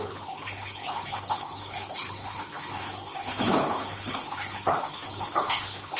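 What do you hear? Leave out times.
Vinegar poured from a plastic bottle into a metal spoon and tipped into a plastic tub over baking soda, spoonful after spoonful.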